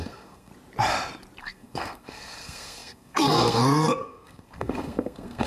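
A man coughing, hacking and clearing his throat over a bowl, with a loud drawn-out retching groan about three seconds in. He is gagging and close to vomiting from the burn of a Carolina Reaper pepper.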